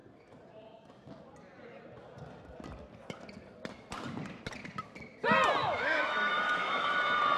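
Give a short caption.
Badminton rally: sharp racket strikes on the shuttlecock and footfalls on the court.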